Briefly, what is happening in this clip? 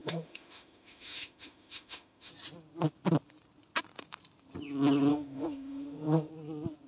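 Itama stingless bees (Heterotrigona itama) buzzing around an opened log hive.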